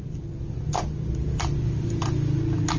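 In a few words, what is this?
slime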